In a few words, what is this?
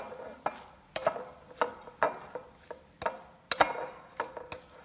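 spoon stirring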